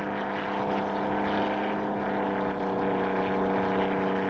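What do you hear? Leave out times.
Packard Merlin V-12 engine of a P-51 Mustang running at high power on a ground run-up, propeller turning.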